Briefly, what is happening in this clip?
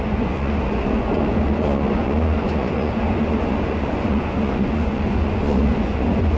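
Running noise inside a sleeper express coach moving at speed: a steady rumble of wheels on rails with a constant low hum.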